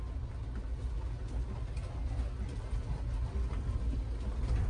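Off-road 4x4's engine running with a steady low rumble, mixed with noise.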